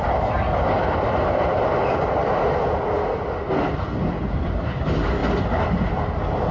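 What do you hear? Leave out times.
Sotetsu 20000 series electric train running at speed, heard from inside the cab: a steady rumble of wheels on rails with a motor hum.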